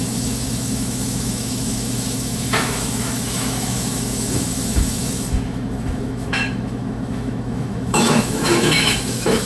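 A steady low hum, with a light knock about two seconds in. Near the end comes a loud sharp knock of hard objects, followed by a few more knocks and a short rattling clatter.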